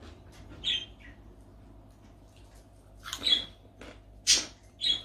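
Crunching and chewing of crispy kerupuk crackers close to the microphone: four or five short, crisp crunches spaced out over a few seconds, the loudest near the end.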